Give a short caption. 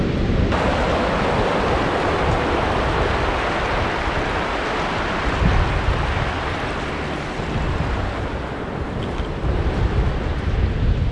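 Calving wave from a tidewater glacier surging up a gravel beach strewn with ice chunks, water rushing over the stones and ice, with wind on the microphone.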